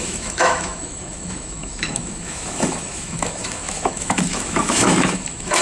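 About half a dozen scattered light knocks and taps from a tape-wrapped cardboard parcel being handled.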